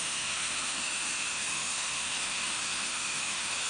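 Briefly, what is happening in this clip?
Pressure washer jet hissing steadily as it blasts grime off a concrete sidewalk.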